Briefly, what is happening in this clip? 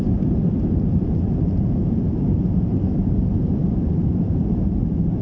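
Jet engines of an Airbus A320-family airliner heard from inside the cabin during the takeoff roll.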